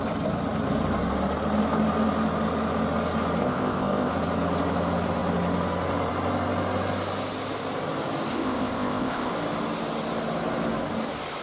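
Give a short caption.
Dump truck's diesel engine running while its hydraulic hoist tips the bed.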